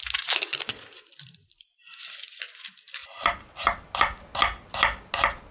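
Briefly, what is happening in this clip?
A garlic clove being peeled by hand, its papery skin crackling and tearing in irregular bursts.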